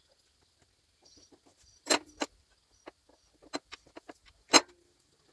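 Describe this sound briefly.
Scattered light clicks and taps from a small circuit board, wires, a soldering iron and a solder reel being handled during soldering.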